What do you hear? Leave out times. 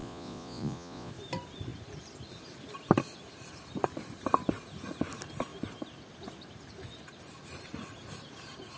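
Wooden rolling pin rolling out dough on a floured wooden board: soft rubbing with scattered light knocks of wood on wood.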